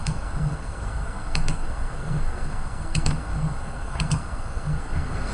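Computer mouse button clicking: four pairs of short sharp clicks spaced about a second and a half apart, over a low room hum.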